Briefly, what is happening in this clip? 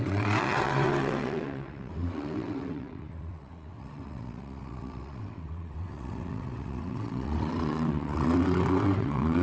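A monster truck's big-block V8 engine revving hard, again and again, with its pitch climbing and falling in repeated surges as the truck drives around the dirt arena.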